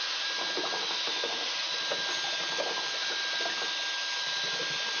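Electric drill running steadily at speed, spinning a stainless steel Cyklone paddle mixer through a tub of paint, with a constant high whine from the drill.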